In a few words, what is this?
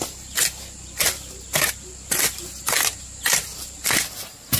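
knocking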